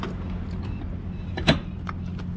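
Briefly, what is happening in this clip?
Steady low machine hum from the motorboat, with a few sharp knocks and clicks as the inflatable tender's line and its fittings are handled at the stern.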